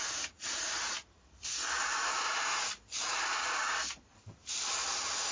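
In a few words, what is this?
spray paint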